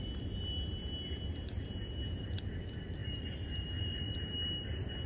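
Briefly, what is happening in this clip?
A steady high-pitched whine with overtones, drifting slightly in pitch, over a low steady rumble, with a few faint clicks.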